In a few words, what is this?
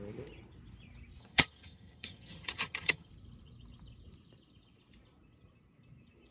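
air rifle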